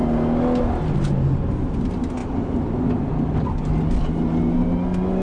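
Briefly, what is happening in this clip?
BMW M240i's turbocharged 3.0-litre straight-six, running a Stage 1 tune with a catless downpipe, heard from inside the cabin on a hard track lap.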